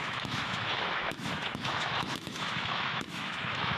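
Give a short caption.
Rifle shots from a firing line, many rifles firing irregularly, some sharp and close, others fainter, over a steady hiss.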